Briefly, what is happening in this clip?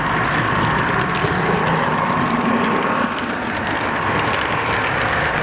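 O-gauge model train heard from a camera car riding on it: a steady rolling rattle of wheels on the track, with a constant hum and light clicks over rail joints.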